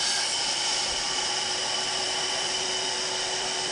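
Electric balloon inflator running steadily, blowing air through its hose into a balloon: an even hum with a rush of air.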